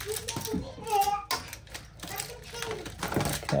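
Plastic wiring connectors and wires on an electric dirt bike being handled and unplugged by hand: a string of small clicks and rattles.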